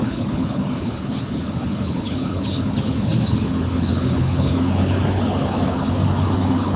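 A steady low engine hum, getting a little louder about four seconds in.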